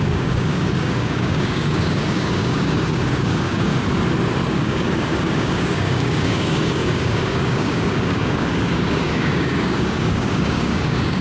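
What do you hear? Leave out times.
Steady traffic noise heard from a motorbike riding among many other motorbikes: a constant low engine hum and road noise, with passing vehicles swelling up and fading away a few times.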